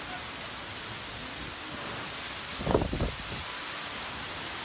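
Heavy rain pouring steadily in a windstorm, with one brief, loud low rumble about three seconds in.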